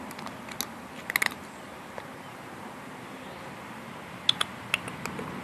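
A house cat eating dry kibble from a stainless steel bowl: sharp crunches and clicks of kibble in two clusters, a little over a second in and again near the end.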